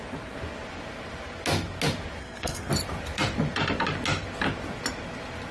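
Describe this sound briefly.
Sharp metal clicks and taps from hand work on the adjustment screws of an Incra 1000HD miter gauge bar: a few scattered clicks.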